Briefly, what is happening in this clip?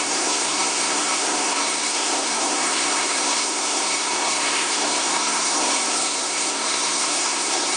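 Blast-cabinet gun running continuously, a steady hiss of compressed air and abrasive media stripping old red paint and rust from a pressed-steel toy body.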